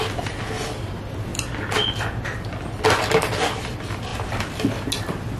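Plastic fork scraping and clicking against a styrofoam takeout box as food is picked up. There are scattered small clicks, with a louder cluster of clatter about two and a half seconds in.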